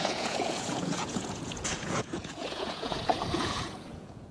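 Water splashing and churning as a hooked catfish thrashes at the surface beside the boat, with a sharp knock about two seconds in; the splashing dies down near the end.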